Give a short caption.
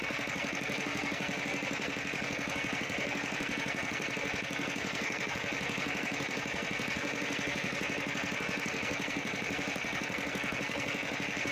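Homemade engine-driven circular sawbench running steadily as its blade rips lengthwise through a coconut-wood plank, the engine's even pulsing under the hiss of the cut.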